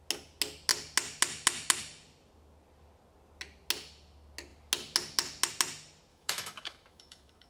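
Hammer blows on metal, peening over a rivet in a 1955–57 Thunderbird window channel backed by a bar in a bench vise. Three runs of sharp, briefly ringing strikes, about four a second, with short pauses between and a quicker flurry near the end.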